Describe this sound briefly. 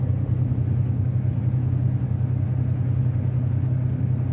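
Semi-truck cruising at highway speed, heard from inside the cab: a steady low diesel engine drone with road noise, unchanging throughout.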